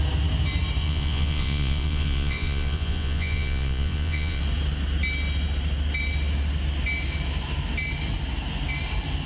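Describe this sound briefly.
Union Pacific diesel locomotives' air horn sounding as a freight train passes.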